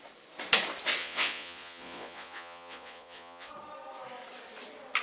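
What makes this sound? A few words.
airsoft gun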